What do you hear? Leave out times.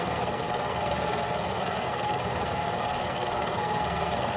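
Home-movie film projector running with a steady mechanical whir and a fine, fast flutter.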